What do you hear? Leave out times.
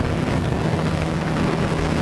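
DJI Phantom 2 quadcopter's four electric motors and propellers running steadily in flight, heard close up from the onboard camera as a continuous buzzing hum, with wind noise on the microphone.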